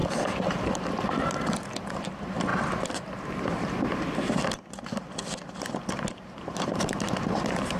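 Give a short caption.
Two cats eating cooked rice off a plate: a quick, irregular run of small wet clicks and smacks from chewing and licking.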